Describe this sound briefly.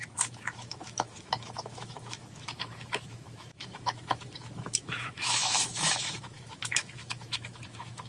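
Close-miked eating of malatang: continual chewing with small wet clicks and crunches.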